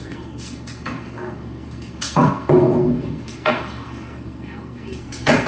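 Kitchen utensils being handled: four sharp clattering knocks in the second half, over a faint steady low hum.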